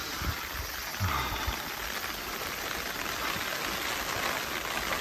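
Steady, even hiss of water outdoors, with a few soft low thumps in the first two seconds, likely footsteps as the camera is carried along.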